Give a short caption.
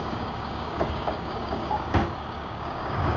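Automated side-loader garbage truck running, its hydraulic arm gripping, lifting and tipping wheeled waste carts. A steady engine-and-pump sound runs under repeated clunks and knocks.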